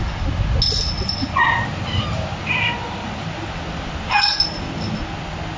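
A jingling cat toy shaken twice above kittens, with a few short high kitten mews in between.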